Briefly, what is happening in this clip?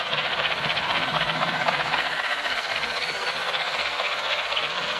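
Sound decoder of an H0 model diesel locomotive playing its diesel engine sound through the locomotive's small onboard speaker as it pulls a train of tank wagons away.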